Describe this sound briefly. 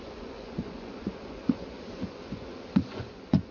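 Honeybees buzzing steadily around an opened hive. A series of sharp knocks sounds over it.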